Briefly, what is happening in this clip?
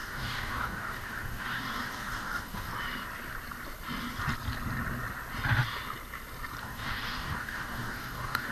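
Paddle strokes splashing and dipping in the water alongside an inflatable kayak, with water washing against the hull and several sharp knocks scattered through.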